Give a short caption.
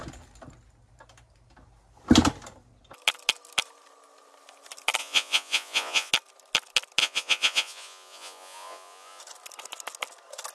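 KTM two-stroke dirt bike being kick-started.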